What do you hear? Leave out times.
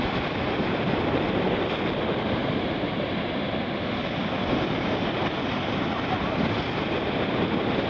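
Ocean surf breaking and washing through the shallows: a steady rushing hiss of water and foam.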